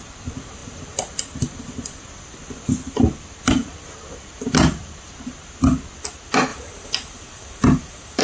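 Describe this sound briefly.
Lock pick and tension wrench working the pins of a Gege AP3000 cylinder: faint, irregular small metallic clicks.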